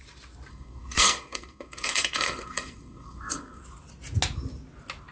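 Plastic foam-dart toy blaster being handled and loaded: one sharp plastic click about half a second in, then a run of smaller clicks and rattles as a foam dart goes in.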